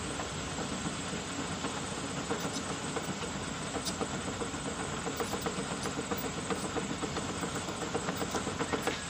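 Diesel engine of heavy construction machinery idling with an even pulsing beat; it stops abruptly near the end.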